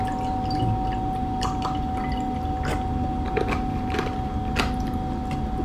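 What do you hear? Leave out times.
A steady, pure ringing tone, like a sound-healing drone, under scattered light clicks and taps from a juice carton being opened and handled and a glass being set down.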